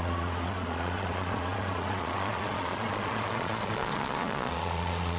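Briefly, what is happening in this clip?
Diesel engines of a bulldozer and a dump truck running.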